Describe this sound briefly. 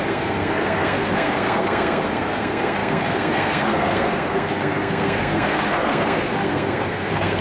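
Automatic cartoning machine running while it packs dishwasher tablets into cartons: a loud, steady mechanical clatter of conveyors and carton-handling arms under a constant hum.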